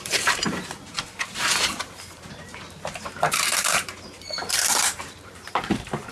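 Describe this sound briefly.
Dog chewing a dried pig ear, with irregular crunches and short pauses between them.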